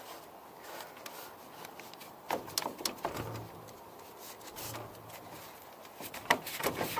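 Rubbing and a few light knocks from hands pressing a patch piece into place on an aluminum shed roof: a small cluster of knocks about two and a half seconds in and a few more near the end.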